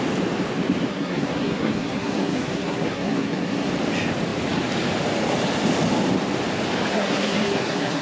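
Rough sea surf washing in and breaking over a rocky shoreline: a steady, unbroken rush of water.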